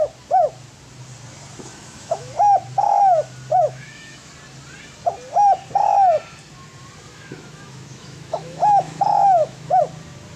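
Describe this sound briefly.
Spotted dove (derkuku, tekukur) cooing.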